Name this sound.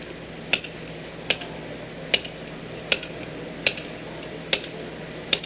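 mallet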